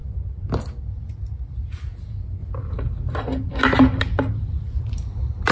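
Small hand tools and parts being handled on a workbench: scattered light clicks and taps, with a few together in the middle and one sharp clack near the end.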